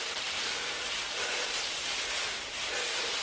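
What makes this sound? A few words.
breathing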